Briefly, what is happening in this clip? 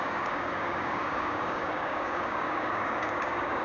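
Turkish Airlines Airbus A330-300 on final approach, its two General Electric CF6-80E1 turbofans giving a steady rushing jet noise with a faint humming tone, growing slowly louder as the airliner nears.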